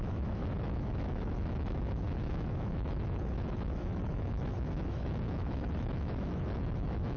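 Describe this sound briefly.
Loud, steady rush of wind buffeting the microphone in a Sea King helicopter's rotor downwash, mixed with the helicopter's engine and rotor noise and the inflatable lifeboat's outboard motor running.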